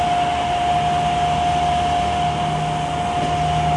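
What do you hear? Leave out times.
Approaching PKP Intercity EU44 Husarz (Siemens Taurus) electric locomotive with its express train.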